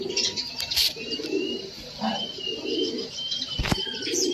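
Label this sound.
dove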